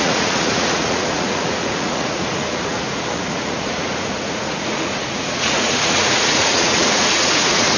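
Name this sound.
ocean surf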